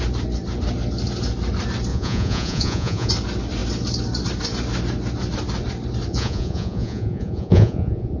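Seasoning shaken from a spice shaker onto raw spare ribs in a stainless steel bowl, a light, steady patter of small clicks. Near the end a shaker is set down on the counter with a single sharp knock.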